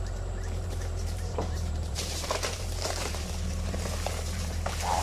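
Caterpillar 305.5E2 mini excavator's diesel engine running at a steady pitch, with irregular scraping, rustling noise from about one and a half seconds in as it works soil.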